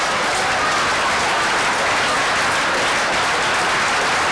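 Audience applauding steadily after a joke's punchline.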